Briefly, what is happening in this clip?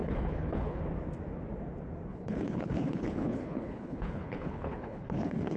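Daytime fireworks display: aerial shells bursting in dense, rapid volleys of bangs and crackle. The volleys come in several waves that build and die away.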